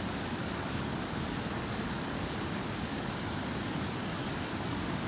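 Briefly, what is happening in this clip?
Waterfall rushing steadily: an even, unbroken wash of falling and fast-flowing water.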